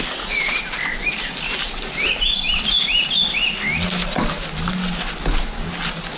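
A songbird singing a quick run of short chirping notes in the first half. Rustling of rope and dry leaves is being handled under it, with two sharp clicks later on.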